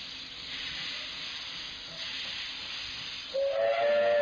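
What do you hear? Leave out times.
Departing steam locomotive hissing steadily as steam vents from its open cylinder drain cocks, with a low rumble of the moving train.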